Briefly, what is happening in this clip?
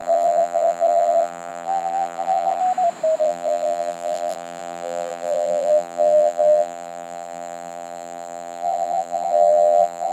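Morse code (CW) signals from a Mountain Topper MTR4B QRP transceiver: several stations keying dits and dahs at slightly different pitches, over steady band hiss.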